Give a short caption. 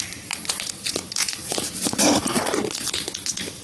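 Crinkling and crackling handled right at binaural microphones: an irregular, dense run of small sharp crackles, mostly high-pitched, with a few louder pops.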